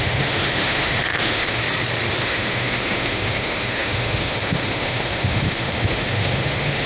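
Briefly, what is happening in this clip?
Marinated chicken pieces sizzling on foil trays on a barbecue grill: a steady crackling hiss.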